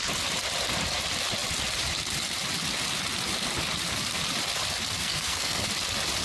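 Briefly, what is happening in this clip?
Burning sugar cane: the steady roar and dense crackle of flames through the cane.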